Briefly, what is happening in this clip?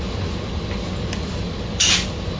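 Small hard clicks and clinks of loose screws and small hardware being handled while a longer screw is picked out.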